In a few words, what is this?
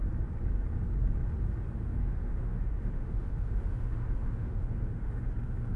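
traffic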